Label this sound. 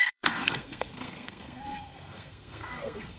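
cat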